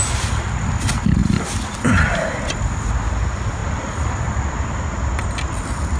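Low rumbling handling and wind noise on a handheld microphone, with a loud thump about a second in and a short sound falling in pitch just after. A thin steady high insect drone sits underneath.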